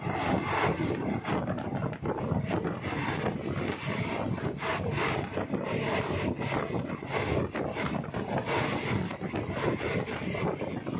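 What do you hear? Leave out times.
Passenger train No. 257 running along the line, heard from aboard: a steady rush of running noise with wheels rattling and clacking over the rails.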